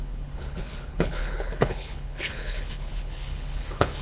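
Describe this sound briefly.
A cat's claws scratching and plucking at the sisal rope of a scratching post: irregular rasping scratches and small clicks, with a few sharper knocks, over a steady low hum.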